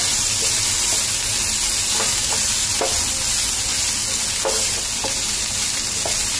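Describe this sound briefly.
Diced onion and meatball pieces frying in butter in a nonstick pan, sizzling, while a wooden spatula stirs and taps against the pan.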